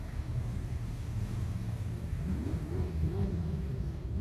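Ferrari sports car engine revved in several quick blips, its pitch climbing and dropping, over a steady low rumble of the slow-moving parade cars.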